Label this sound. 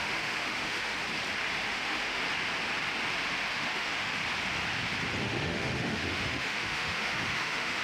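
rain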